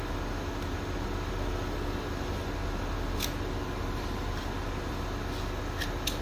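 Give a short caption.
Steady low hum, with a few light metallic clicks as a screwdriver and steel wire-rope strands are worked into a hand splice.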